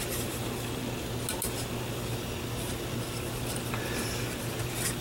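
A styrene plastic model car body being handled: two quick light clicks about a second in and a few faint rustles, over quiet room tone.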